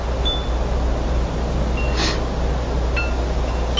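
Wind chimes sounding a few scattered, short high notes over a steady low hum.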